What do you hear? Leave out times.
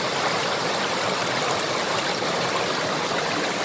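Shallow rocky river running over small rapids: a steady rush of water.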